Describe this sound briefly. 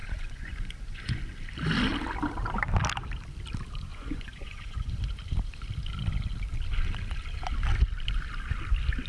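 Underwater sound picked up by a submerged camera: a constant low rumble and churning water, with several swishes from a swimmer's strokes and scattered sharp clicks.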